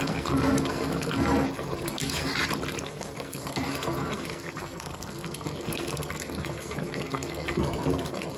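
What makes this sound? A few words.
cooking pot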